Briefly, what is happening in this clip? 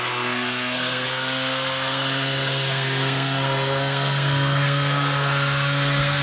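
Holden Commodore's engine held at high revs during a burnout, over the hiss of the spinning rear tyres.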